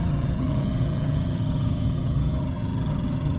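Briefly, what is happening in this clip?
Mercury F 3.5 single-cylinder four-stroke outboard motor running steadily, pushing an inflatable boat along.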